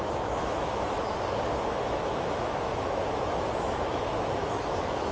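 Steady, even rush of flowing river water, with a few faint high chirps.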